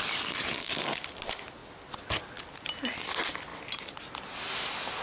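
Scissors slicing through the packing tape on a cardboard box: scraping, tearing noise with a few short clicks in the middle, then tape and cardboard rustling near the end.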